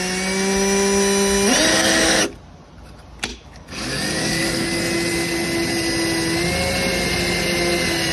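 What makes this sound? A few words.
power drill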